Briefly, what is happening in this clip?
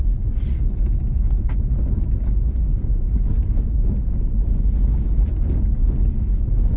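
Vehicle driving on a gravel road: a steady low rumble of tyres and engine with wind noise on the microphone, and a few faint ticks here and there.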